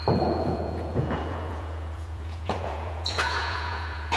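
Real tennis ball being struck and hitting the court walls and floor during a rally: a few sharp knocks one to two seconds apart over a steady low hum.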